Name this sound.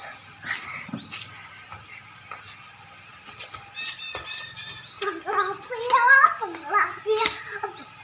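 voices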